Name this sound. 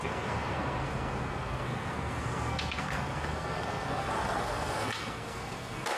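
skateboard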